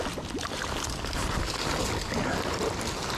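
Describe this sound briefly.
A small hooked brown trout splashing at the river surface as it is played in on ultralight spinning gear and brought to the landing net, with irregular scuffs and rustles of handling close to the microphone.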